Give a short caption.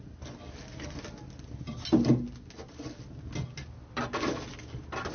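Hot wood embers clinking and clattering as they are raked with a stick into a stone-sided grill trough, in a series of irregular bursts with sharp clicks between them.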